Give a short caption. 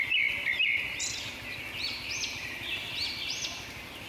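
Wild birds singing and calling.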